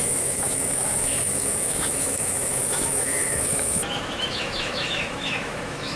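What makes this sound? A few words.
insect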